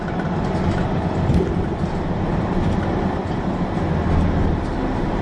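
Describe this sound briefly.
Cabin sound of a Hino PA-KR234J1 diesel city bus under way: a steady low engine drone with road noise, the engine note rising in places as it pulls away, and light rattles and clicks from the body.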